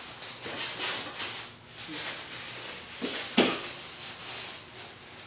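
Styrofoam packing insert rubbing and squeaking against the cardboard box as it is worked loose, in a run of rough scrapes. Two sharp, louder scrapes come a little past halfway, and the rubbing is quieter after that.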